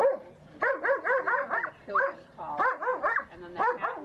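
Dobermann barking at a helper in the blind, the bark-and-hold of IPO protection work. The barks come rapidly, about four a second, in runs broken by short pauses.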